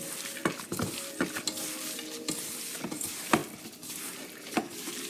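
Gloved hands squishing and kneading raw beef strips with seasoning and oil in a stainless steel bowl, marinating the meat. Irregular wet squelches with a few sharper knocks against the bowl.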